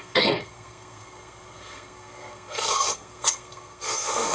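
Kalguksu noodles being slurped from a bowl: a few short, hissing sucking bursts from about two and a half seconds in.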